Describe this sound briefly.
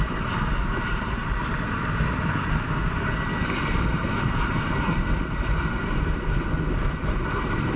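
Helicopter hovering close overhead: a steady turbine whine and rotor noise, with heavy low wind rumble on the microphone.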